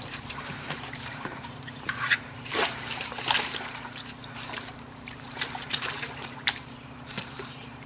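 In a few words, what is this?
water splashing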